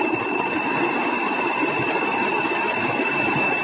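Arduino earthquake detector's buzzer sounding a steady, high-pitched alarm tone, set off by the accelerometer sensing the device being shaken as a simulated earthquake.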